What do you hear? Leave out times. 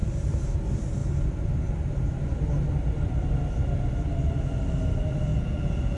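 Electric Dubai Metro train heard from inside the carriage: a steady low rumble of wheels on the track.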